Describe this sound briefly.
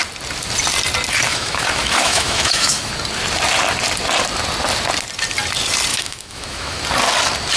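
Folding metal shovel scraping and scooping embers from a wood fire and dumping them onto a cast-iron Dutch oven lid: gritty scrapes with clinks of coals against metal.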